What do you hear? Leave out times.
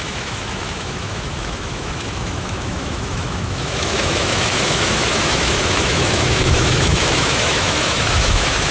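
Leaves rustling as a steady, noisy hiss.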